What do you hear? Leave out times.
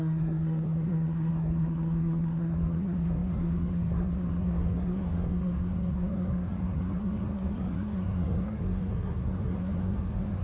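BMW E46 M3 S54 straight-six engine pulling steadily, its pitch creeping slowly upward.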